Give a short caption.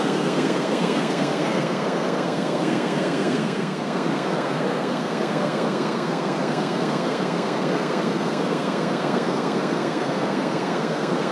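River whitewater rushing over rocks: a steady, unbroken noise of running water.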